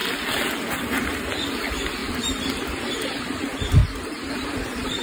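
Shallow mountain stream running steadily over rocks, a continuous babbling wash of water. A single low thump about three and a half seconds in.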